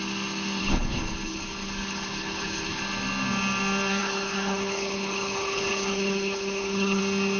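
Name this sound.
CNC milling machine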